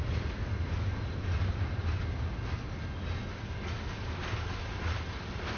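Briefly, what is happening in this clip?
Freight cars rolling past.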